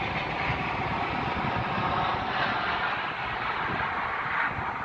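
Jet engines of a low-flying C-17 Globemaster III military transport passing overhead: a loud, steady rushing jet noise.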